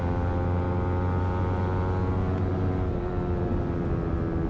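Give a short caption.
Yamaha R15 M's single-cylinder engine through an aftermarket Akrapovic exhaust, pulling hard under acceleration with its note climbing steadily.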